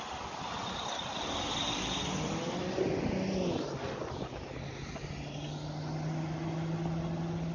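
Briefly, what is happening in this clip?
Road and wind noise from a moving car.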